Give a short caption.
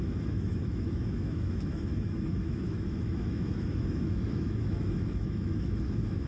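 Steady low rumble inside an airliner's cabin on landing approach: engine and airflow noise heard through the fuselage, without change in level.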